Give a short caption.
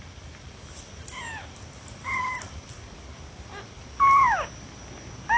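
Month-old kitten mewing: four short, high-pitched meows, each falling in pitch, the last two louder than the first two.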